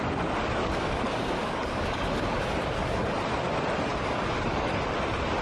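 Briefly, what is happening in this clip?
Sea waves breaking and washing onto a pebble and rock shore: a steady rushing.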